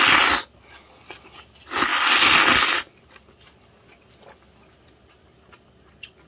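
Ramen noodles being slurped twice, each slurp about a second long and loud, a little over a second apart, followed by faint chewing.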